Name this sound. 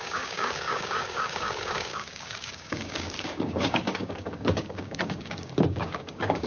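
pouring liquid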